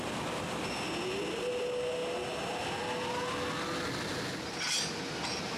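EH500 electric locomotive hauling a freight train past at speed: loud steady running and wheel noise, with the locomotive's motor whine rising in pitch twice. A train horn cuts in just before the end.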